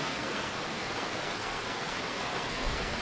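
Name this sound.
stream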